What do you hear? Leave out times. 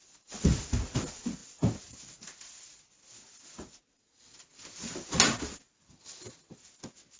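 A person being forced down onto a wooden dojo floor by an arm and wrist lock: scuffs and knocks of bodies and bare feet on the boards, mixed with strained vocal sounds.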